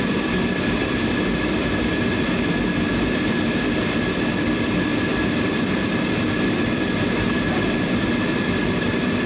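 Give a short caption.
Airliner engines running steadily, heard from inside the passenger cabin on the runway before take-off, a constant rushing noise with a steady high whine.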